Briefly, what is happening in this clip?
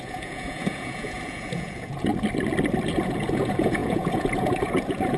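Scuba regulator exhaust bubbles heard underwater.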